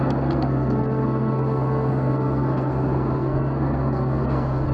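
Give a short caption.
Sunward mini excavator's diesel engine running steadily under operation.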